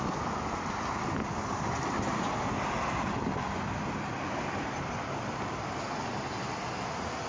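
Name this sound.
car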